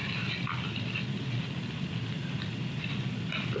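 Steady background room noise: a constant low hum with a hiss over it and a few faint small ticks.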